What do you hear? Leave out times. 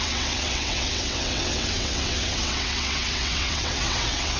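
Pressure washer wand spraying through a 40-degree tip onto brick, a steady hiss of water jetting against the masonry to knock down green growth and cement residue. A steady low hum runs underneath.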